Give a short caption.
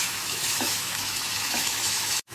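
Chicken pieces frying in hot oil in a nonstick kadai: a steady sizzle, with a few soft taps and scrapes of a slotted spatula as the pieces are turned.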